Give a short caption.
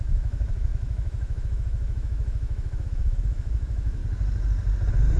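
Motorcycle engine running at low speed in town traffic, recorded from a camera on the bike, with a steady low rumble.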